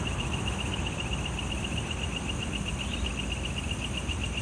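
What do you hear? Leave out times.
Crickets and other night insects trilling steadily in a fast, even pulse, with a fainter, higher steady insect buzz above it.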